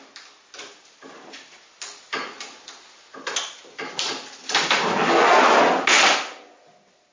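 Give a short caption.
Cordless drill spinning a rotary chimney-cleaning rod and brush inside a stovepipe.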